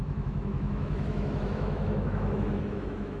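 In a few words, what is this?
motorcycle engine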